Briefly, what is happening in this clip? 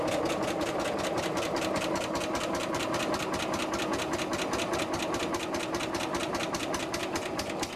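Old engine idling with a fast, even pulsing beat.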